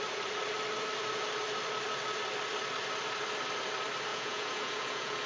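Nissan Quest's VQ35 V6 engine idling steadily, a constant hum and hiss, while it warms up to bleed air from the refilled cooling system.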